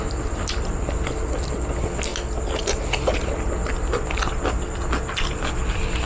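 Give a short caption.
Close-miked chewing and mouth sounds of someone eating boiled banana heart: irregular small wet clicks and smacks.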